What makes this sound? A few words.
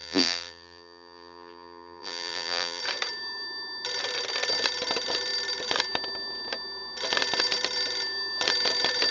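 telephone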